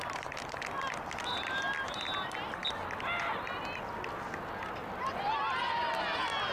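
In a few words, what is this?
voices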